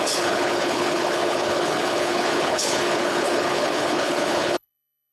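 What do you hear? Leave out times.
Steady cabin noise inside a car, with the air-conditioning blower and engine hum running evenly.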